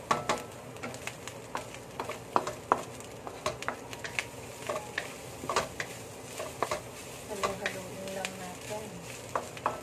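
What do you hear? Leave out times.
Shredded carrots sizzling in oil in a wok while a wooden spatula stirs and tosses them, scraping and knocking against the pan.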